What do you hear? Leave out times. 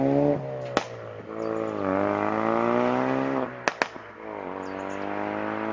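Ford Focus RS Mk3's turbocharged 2.3-litre four-cylinder with a custom modified exhaust, accelerating hard away through the gears: the engine's pitch climbs, drops at each upshift and climbs again.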